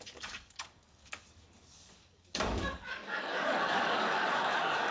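A few light clicks, then about halfway through a door shuts with a heavy thud. A steady wash of studio-audience laughter follows at once.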